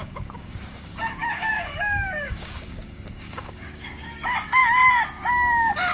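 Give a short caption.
Gamecocks crowing.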